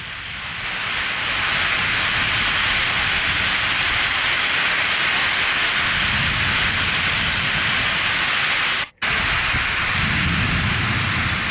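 Heavy storm rain pouring down in a steady hiss, with gusts of wind rumbling on the microphone twice; the sound cuts out for a moment about nine seconds in.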